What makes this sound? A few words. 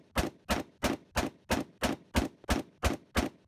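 rifle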